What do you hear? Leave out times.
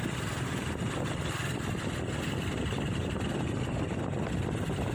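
Motor vehicle engine running steadily on the move, with road and wind noise.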